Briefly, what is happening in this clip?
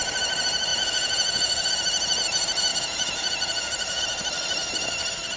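Electric motors and gears of RC scale crawler trucks whining steadily, the pitch wavering as the throttle changes while they climb a dirt trail.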